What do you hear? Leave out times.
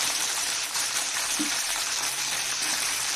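Marinated chicken pieces deep-frying in hot oil in a pan.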